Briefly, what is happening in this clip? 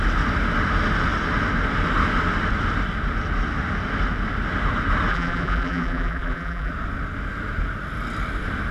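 Motorbike riding along a street: steady engine and road noise, with wind buffeting the microphone.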